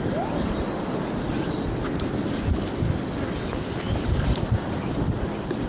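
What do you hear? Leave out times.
Outdoor ambience: a steady high-pitched hiss.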